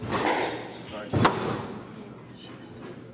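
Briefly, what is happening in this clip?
A squash rally.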